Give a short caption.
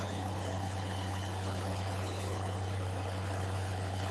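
Bobcat MT85 mini track loader's diesel engine running at a steady pitch while the machine scoops and moves gravel.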